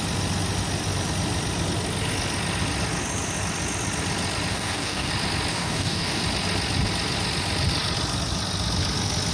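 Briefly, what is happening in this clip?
Nissan Skyline GT-R (R33)'s RB26DETT twin-turbo straight-six idling steadily.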